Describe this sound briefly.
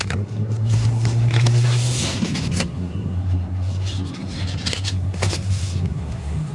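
Outdoor ambience.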